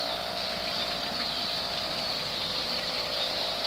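Steady drone of the hummer bow on a five-foot wau puyoh kite flying high: a constant mid-pitched hum with a steady high buzz above it. A short, sharper sound rises briefly near the end.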